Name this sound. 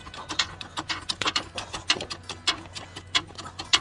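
floor jack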